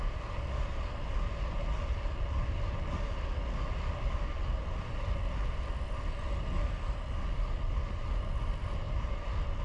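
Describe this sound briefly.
Wind rushing over the microphone of a gravel bike ridden fast, a heavy low rumble with a steady hum running through it.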